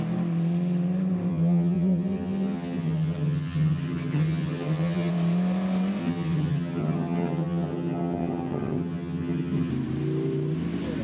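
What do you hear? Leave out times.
Autocross race car engines revving hard on a dirt track. The engine note keeps climbing and dropping as the drivers accelerate, shift and lift off for corners.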